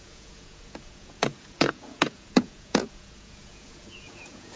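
Five sharp taps in quick succession, about two and a half a second: a marker pen striking paper pinned over a board as short strokes are drawn.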